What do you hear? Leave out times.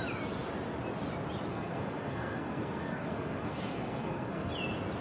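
Small birds chirping in short, high calls, in scattered bursts, over a steady rushing background noise.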